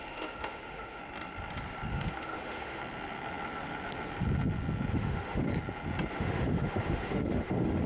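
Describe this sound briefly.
A 1971 Sachs Görike moped converted to a 1 kW electric motor, riding along with a steady high whine from its electric drive.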